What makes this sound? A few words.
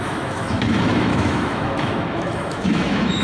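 thud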